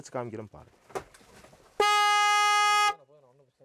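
Electric car horn wired up and sounded on test: one loud, steady blare lasting about a second, starting and stopping abruptly.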